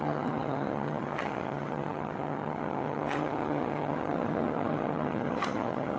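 Steady outdoor harbour ambience, a low rumble of distant engines and traffic, with three sharp clicks about two seconds apart.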